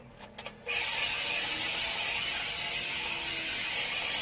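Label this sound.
vacuum cleaner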